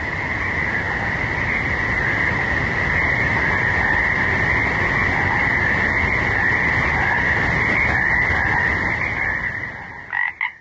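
A steady chorus of calling animals, holding one even high pitch over a low rumble, fading in at the start. Two short separate calls stand out near the end, then it cuts off suddenly.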